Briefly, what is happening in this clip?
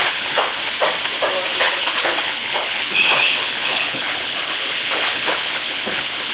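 Industrial post-bed sewing machine stitching a leather boot upper in short runs, starting and stopping as the piece is turned, over a steady hiss.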